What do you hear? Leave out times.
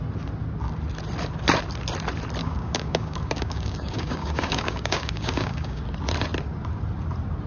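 Irregular crackling clicks of in-shell peanuts knocking together and rattling in a thin plastic tray as a squirrel grabs at them and tips the tray, over a steady low hum.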